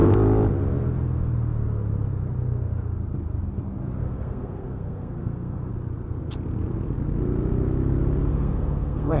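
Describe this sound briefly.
Yamaha Scorpio's single-cylinder four-stroke engine running under way in traffic.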